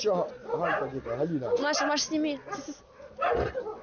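Several shelter dogs making short, high-pitched calls, mixed with people's voices talking close by.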